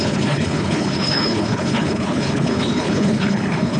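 Steady low running rumble inside an MBTA city bus on the move. Brief high squeaks come at the start and again about a second in.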